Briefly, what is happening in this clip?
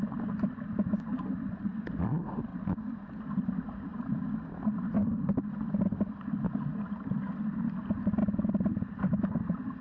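Muffled underwater water noise picked up through a camera's waterproof housing: continuous low rushing with irregular swishes and knocks as the camera moves through the water.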